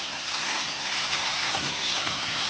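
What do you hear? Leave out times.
Water pouring onto a wooden overshot water wheel and spilling off its buckets into the channel below.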